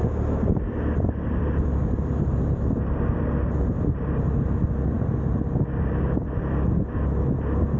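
Vespa scooter engine running steadily while riding, with wind buffeting the microphone.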